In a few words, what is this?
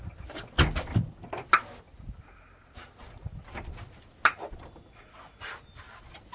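tennis ball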